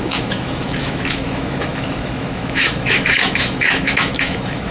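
Snow crab leg shell cracked and picked apart by hand and the meat eaten. A few faint clicks come first, then a quick cluster of sharp cracks and smacks about three to four seconds in.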